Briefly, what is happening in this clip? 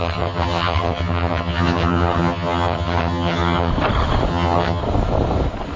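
Wind buffeting the microphone on a moving motorcycle, a loud, rough, steady rush with the vehicle's running noise underneath.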